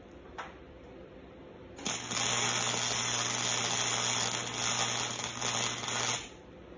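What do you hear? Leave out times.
Wire-feed arc welder welding steel chain links.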